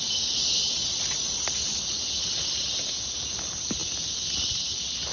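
Steady, dense chorus of rainforest insects, a continuous high buzzing hiss with no breaks, with a few faint clicks now and then.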